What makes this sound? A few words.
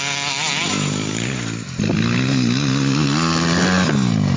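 dirt bike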